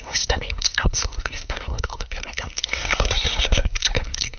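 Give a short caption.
Close-miked ASMR whispering and wet mouth sounds.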